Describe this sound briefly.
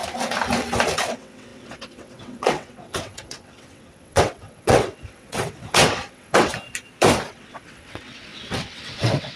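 Irregular sharp knocks and rustling from a large green banana bunch and its plant being worked loose by hand, some of the knocks coming close together in pairs.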